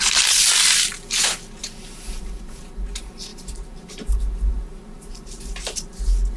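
Trading-card pack wrapper crinkling and tearing open for about a second and a half, then quieter handling of the cards with faint ticks and a few dull thuds.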